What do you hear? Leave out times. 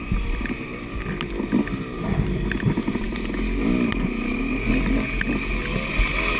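Yamaha dirt bike engine ridden hard on a muddy trail, its pitch rising and falling with the throttle.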